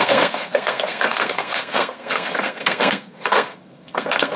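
Cardboard wrapping-paper tube crinkling and crackling as it is squeezed and bent between two hands, with a sharp crack about three and a half seconds in, then a brief pause.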